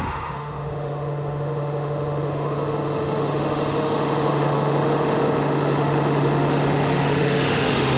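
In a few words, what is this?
freight train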